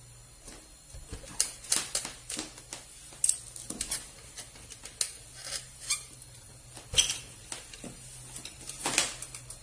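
Cotton fabric being handled at a sewing machine: scattered rustles and small clicks and knocks, a few louder ones, over a low steady hum.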